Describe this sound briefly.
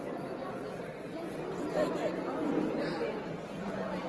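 Many people talking at once: steady overlapping chatter.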